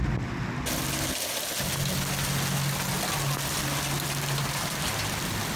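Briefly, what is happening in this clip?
Heavy rain pouring down, a steady hiss of downpour splashing on the ground, with a few sharp drop impacts and a low steady hum underneath.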